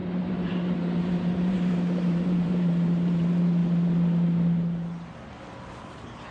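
A loud, steady motor hum at one unchanging pitch that cuts off abruptly about five seconds in, leaving a quieter steady hiss.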